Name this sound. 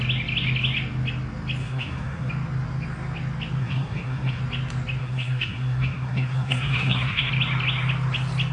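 bird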